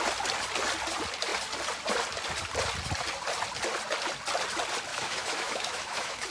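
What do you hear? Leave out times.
Continuous splashing of shallow water in an inflatable paddling pool as legs kick rapidly up and down, a steady fast churning with no let-up.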